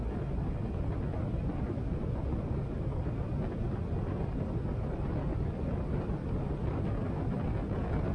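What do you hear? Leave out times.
Steady wind rush over a helmet-mounted action camera at riding speed, with a Harley-Davidson Sportster 883's air-cooled V-twin engine running evenly underneath.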